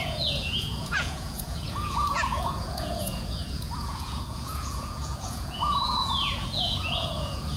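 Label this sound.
bird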